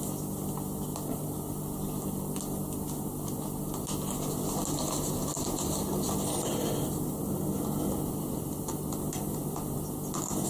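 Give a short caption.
Sharp-pointed hobby knife scratching and picking at a thin laser-cut wooden deck sheet on a cutting mat, with a few sharp ticks as the point catches and pieces are freed.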